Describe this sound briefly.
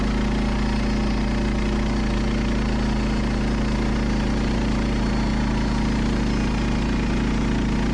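Frontier OS27 portable bandsaw mill running, its small petrol engine driving the band blade through a Douglas fir log.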